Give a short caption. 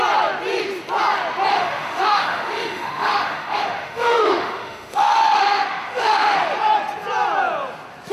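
A cheer squad shouting a rhythmic chant in unison, some of it through megaphones, over crowd noise.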